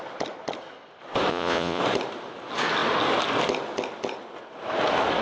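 Airsoft gunfire: about eight sharp pops at irregular spacing, several in quick runs of two or three, over a rushing noise that rises and falls away several times.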